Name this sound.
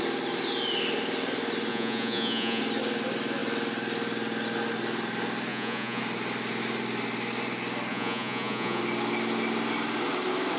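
vehicle engine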